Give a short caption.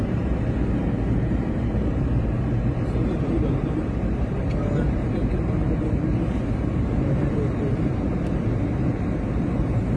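Steady low road-and-engine rumble of a car travelling at highway speed, heard from inside the moving vehicle.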